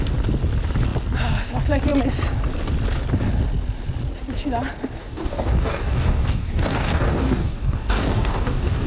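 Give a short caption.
Mountain bike descending a rocky forest trail, heard from a camera riding on the bike or rider: a steady wind rumble on the microphone, with the tyres rolling over dirt and stones and the bike rattling and knocking over bumps.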